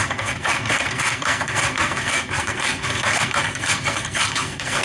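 An onion being sliced thin on a plastic hand slicer (mandoline), the hand guard pushing it back and forth across the blade in quick rasping strokes, about two or three a second.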